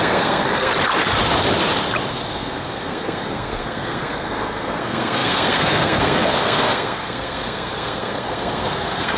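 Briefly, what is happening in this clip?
Ocean surf washing in, each wave swelling and fading away, about six surges over the stretch, the last the loudest.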